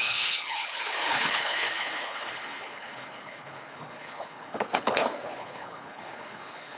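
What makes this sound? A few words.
miter saw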